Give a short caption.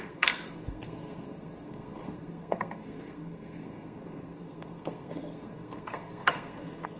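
Plastic toy figures and play-set pieces being moved about on a tabletop, giving scattered light clicks and taps.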